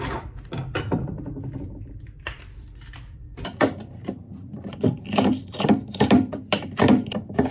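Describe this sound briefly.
Kitchen prep sounds: scattered knocks and clatter of produce being handled.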